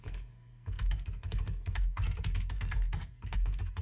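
Typing on a computer keyboard: quick runs of keystrokes, with a short pause about half a second in and a dense stretch of fast typing after that.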